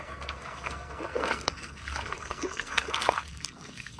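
Creek water splashing and sloshing in short irregular bursts.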